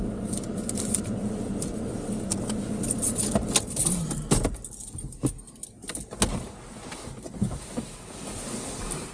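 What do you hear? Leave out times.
A Ford pickup's engine idling, heard from inside the cab.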